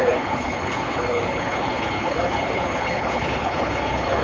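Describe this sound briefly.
Aquarium aeration running: a steady rushing noise with a thin high whine, and faint voices now and then.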